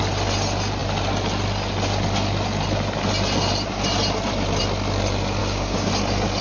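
Mahindra Arjun 555 tractor's four-cylinder diesel engine running steadily, with a constant low hum.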